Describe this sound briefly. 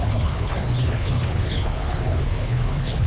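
Outdoor ambience.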